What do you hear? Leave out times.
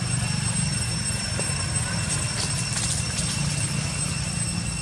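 Steady low rumble with faint, thin high-pitched tones above it, and no clear single event.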